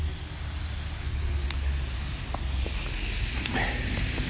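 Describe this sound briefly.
A car driving past on a wet, snowy road.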